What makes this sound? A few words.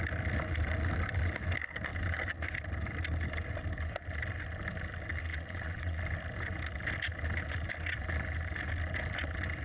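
wind noise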